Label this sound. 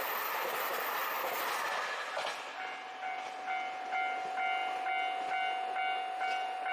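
level crossing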